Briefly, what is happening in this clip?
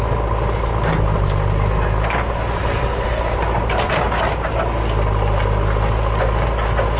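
JCB 3DX backhoe loader's diesel engine running steadily while its backhoe arm digs into soil, the engine note shifting briefly several times. A few sharp knocks from the digging sound over it.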